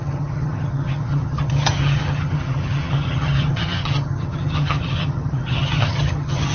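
Sticker book sheets being handled and a page turned: scattered short paper rustles and soft taps, with a cluster of rustles a little before the end. A steady low hum runs underneath.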